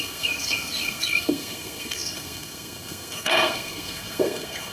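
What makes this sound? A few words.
knife tap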